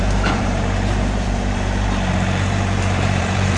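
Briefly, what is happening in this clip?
John Deere compact tractor's diesel engine running steadily while the front-end loader is maneuvered, its engine note shifting several times, with a few sharp knocks.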